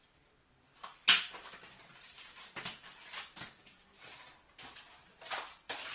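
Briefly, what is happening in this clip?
Hands handling a trading-card box and foil card packs: crinkling and rustling of wrappers.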